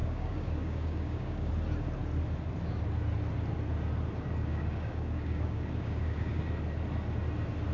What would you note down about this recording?
The mototors of the ferryboats humming, the waves, and the clock strikes half past one.